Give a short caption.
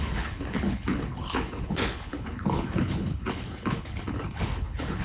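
Close-up eating sounds: chewing, lip-smacking and the crunch of corn tostada chips, in irregular small clicks.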